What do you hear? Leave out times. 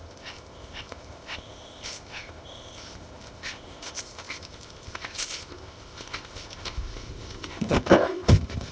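Small white dog making excited sounds while heading for a car ride, mostly faint.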